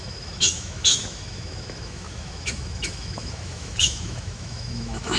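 A series of short, high-pitched animal chirps, about six, spaced unevenly, the last one near the end the longest and loudest. Under them run a thin steady high tone that comes and goes and a low rumble.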